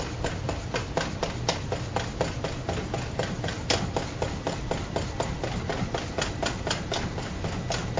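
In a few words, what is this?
stirring utensil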